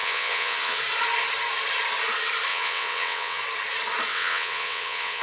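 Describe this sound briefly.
Raw chicken pieces sizzling steadily in hot oil in a pressure cooker on a high flame, stirred and turned with a plastic slotted spatula.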